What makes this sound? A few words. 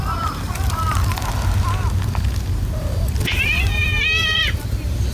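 cat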